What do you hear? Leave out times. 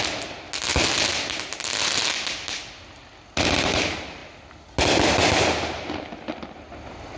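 A Pyro Slut 'Salute and Color' consumer firework cake firing a rapid volley of aerial shells.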